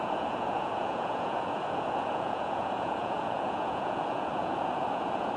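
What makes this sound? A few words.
river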